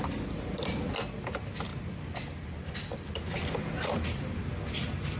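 Irregular clicks and knocks of plastic and metal parts being handled on a washing machine's drain valve assembly, the loudest about four seconds in, over a low steady hum.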